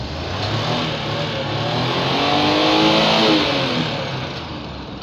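A motor vehicle driving past, its engine note and loudness rising to a peak about two and a half seconds in and then falling away.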